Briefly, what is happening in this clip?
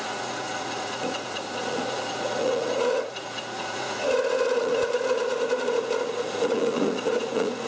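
Metal lathe running steadily while the cutter of a ball-turning attachment turns a sphere on an aluminium workpiece. The cutting noise comes and goes as the cutter is swung around the radius, with a few brief dips. The cut ran with some tool chatter.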